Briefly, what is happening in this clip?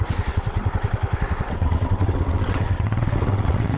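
Royal Enfield Himalayan's single-cylinder engine running on the move, its exhaust beat a fast, even pulse.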